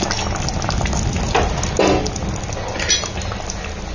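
Soybean-chunk curry simmering faintly in a pan just taken off the heat, with a few sharp knocks of a ladle against the pan, two close together near the middle and one a second later.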